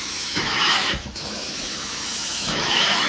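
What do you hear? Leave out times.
Carpet-extraction stair tool spraying and sucking across carpeted stair treads.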